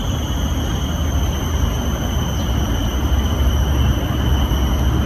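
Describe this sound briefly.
Insects droning steadily at a high, even pitch over a low, steady rumble.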